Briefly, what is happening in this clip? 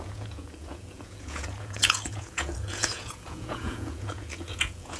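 Close-up chewing and biting: wet, smacking mouth sounds of meat from a spicy roasted lamb head being eaten, with crisp crunches as folded raw lalapan leaves are bitten.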